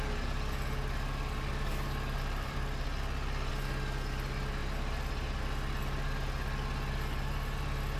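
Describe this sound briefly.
Zetor 7011 tractor's four-cylinder diesel engine running steadily under way, heard from inside the cab.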